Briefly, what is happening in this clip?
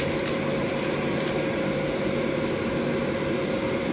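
Steady hum of a running kitchen appliance fan with one fixed mid-pitched tone.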